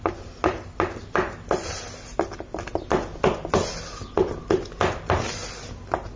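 A fork pricking focaccia dough in a metal baking pan: a steady run of sharp taps, about three a second, as the tines go through the dough.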